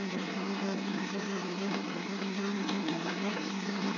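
Steady electrical hum with hiss: one constant low tone with overtones, unchanging throughout, with a few faint ticks.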